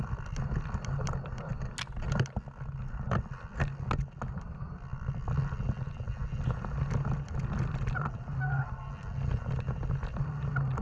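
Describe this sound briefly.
Wind rushing over the microphone of a mountain bike riding fast along dirt and sand trail, with frequent short rattles and knocks from the bike over bumps.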